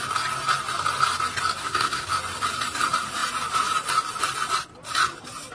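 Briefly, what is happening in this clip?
Chain hoist hauling a heavy gearbox.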